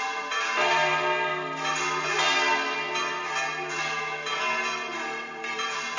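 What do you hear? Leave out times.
Church bells rung by full-circle swinging (volteo): several bells clanging over one another in a continuous peal.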